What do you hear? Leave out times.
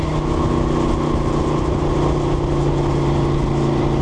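Exhaust of a 1995 Ford F150's 302 V8 while driving. The engine note holds steady and shifts in pitch several times, over tyre and wind noise.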